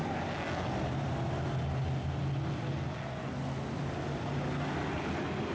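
Several BriSCA F1 stock cars' V8 engines running at racing speed as the pack laps the oval, loud and steady.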